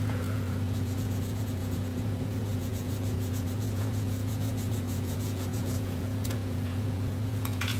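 Crayon rubbing on paper in faint strokes, over a steady low hum. Near the end a few sharper clicks as crayons knock together in their tray.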